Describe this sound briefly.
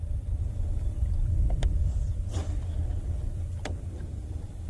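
A steady low rumble.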